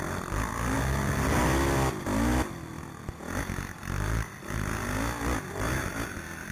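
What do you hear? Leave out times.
Sport quad (ATV) engine revving hard and rising in pitch again and again, with the throttle briefly dropping off and picking back up several times. Heavy wind rumble on the helmet-mounted microphone runs underneath.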